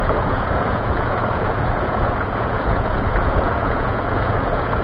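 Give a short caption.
Small waterfall pouring into a garden pond: a steady, even rush of splashing water.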